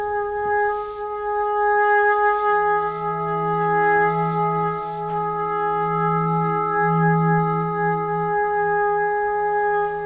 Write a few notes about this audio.
im konzertraum des improvisationsmekka der domstadt - hier ausschnitt aus einer trioimprovisation mit dem irischen gitarristen O' Leary, soundmap nrw: social ambiences/ listen to the people - in & outdoor nearfield recordings